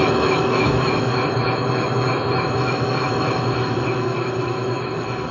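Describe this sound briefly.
Weber CCS 302 UB industrial slicer running.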